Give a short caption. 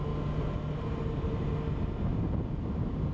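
Riding on a Yamaha XJ6 motorcycle, heard from a helmet-mounted camera: steady wind rush and tyre noise on wet asphalt over the inline-four engine's low, even hum at a steady cruise.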